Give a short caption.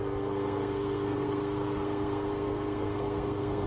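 Suzuki GSX-R1000 inline-four engine, heard from the rider's position, running at a steady part-throttle cruise.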